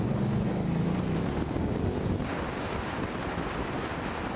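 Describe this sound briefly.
Ducati Multistrada riding on the open road: heavy wind rush on the microphone over the V-twin engine running underneath.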